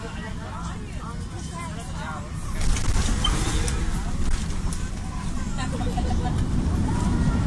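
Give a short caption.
Cabin noise of an Airbus A380 airliner during its landing approach.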